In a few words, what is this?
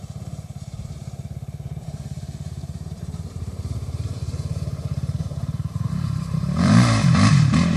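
ATV engine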